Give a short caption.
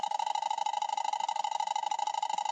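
Homemade tin-can water wheel spun by water pouring from a pipe: a steady, fast mechanical buzzing rattle from the spinning wheel and axle, over the splash of the falling water.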